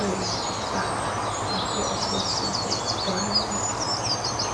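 Small songbirds chirping and singing in short high phrases, with a run of quick trills about halfway through, over a steady outdoor background hiss.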